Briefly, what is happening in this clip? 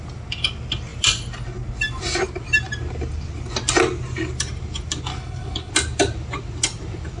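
Scattered small metallic clicks and clinks of a hex key and roller drive chain as the traction motor mount is tightened to re-tension the chain.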